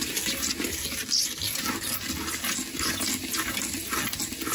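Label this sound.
stirring pan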